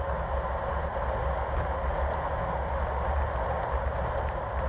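Steady wind buffeting and road noise on a moving road bike's camera microphone: a constant low rumble under an even hiss.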